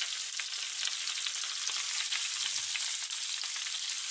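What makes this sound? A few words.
frying cabbage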